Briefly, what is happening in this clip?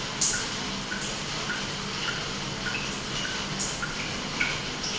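Water drops plinking at uneven pitches over a steady hiss.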